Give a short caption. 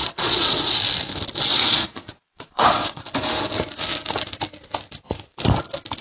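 Wooden spatula scraping and pressing a kulcha against a hot iron tawa: irregular scrapes with a few sharp knocks of the spatula on the pan.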